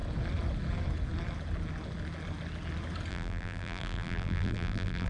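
Wind rumbling steadily on the microphone.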